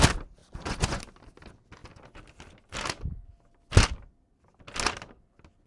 Sound effects > Objects / House appliances
Me flicking out a piece of paper as if to straighten it up Recorded using the microphone on my Valve index